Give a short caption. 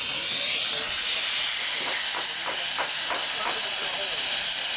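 Acetylene-fired soldering iron's burner hissing steadily while its hot copper tip is worked along a flat-lock copper seam, with a few light clicks.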